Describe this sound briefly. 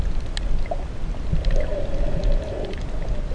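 Underwater sound heard through a GoPro's waterproof housing: a steady, muffled water rush with a low rumble, a wavering mid-pitched hum, and many small scattered clicks.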